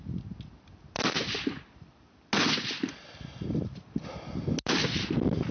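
Three rifle shots on a high-power match firing line spread over about four seconds, each a sharp crack with a ringing, echoing tail. Wind rumbles on the microphone between them.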